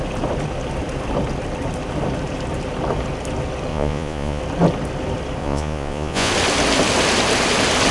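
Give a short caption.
Steady noisy rush of heavy rain and fast-flowing muddy floodwater.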